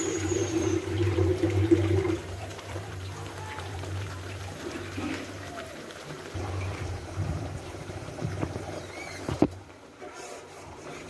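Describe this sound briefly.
Thin spice paste bubbling and sizzling in a karai as it is stirred with a spatula, cooking down after water was added.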